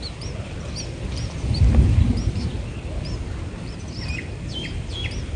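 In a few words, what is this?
bird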